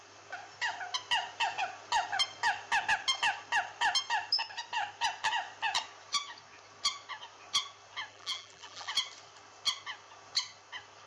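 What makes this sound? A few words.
coot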